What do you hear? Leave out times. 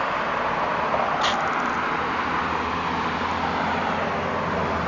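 Road traffic going by.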